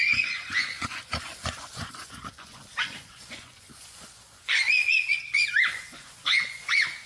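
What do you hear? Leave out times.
American bully dog whining and yelping in high-pitched calls.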